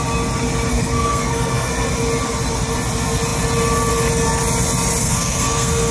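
A steady mechanical drone: a constant hum over a low rumble and hiss.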